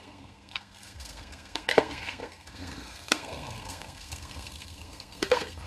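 Cut squid pieces slid from a bowl into a saucepan of boiling court-bouillon, over the steady bubbling of the water, with three sharp knocks of the bowl against the pan.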